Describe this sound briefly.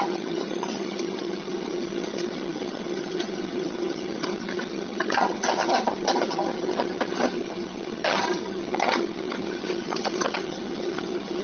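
Clinks and knocks of spice jars, containers and a spoon being handled beside a cast iron skillet, in short clusters over a steady hum.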